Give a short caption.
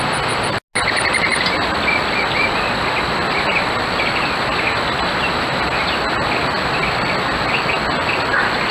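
Outdoor ambience through a trail camera's microphone: a steady hiss with a thin, even high insect tone, and scattered short bird chirps.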